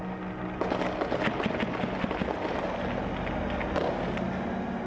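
Gunfire: a rapid, irregular run of sharp cracks and pops starting about a second in, over a steady low hum.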